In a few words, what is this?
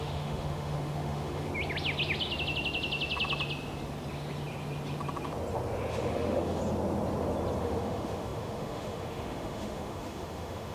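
grebe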